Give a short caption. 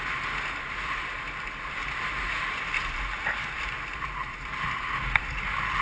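Wind rushing over a helmet-mounted camera as a mountain bike rolls fast down a paved path, with tyre noise on the asphalt.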